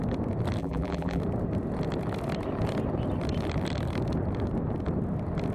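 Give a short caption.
Wind rushing and buffeting over the microphone of an action camera mounted on a moving bicycle, mixed with tyre and road rumble. It is a loud, steady noise.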